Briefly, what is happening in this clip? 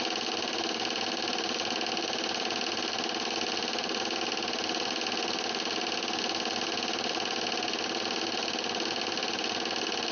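Film projector running: a steady mechanical whir with a constant hum, unchanging throughout, as heard when a silent Standard 8 film is transferred.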